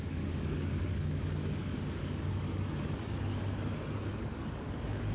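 Trucks driving past close by: a small cargo truck and then a tractor-trailer hauling a shipping container, with a steady low engine rumble and tyre noise on the road.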